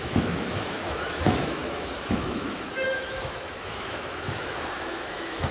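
Radio-controlled racing trucks running on a carpet track: a steady din of motors and tyres broken by several sharp thumps as trucks land from jumps or hit the barriers. A short beep sounds about halfway through.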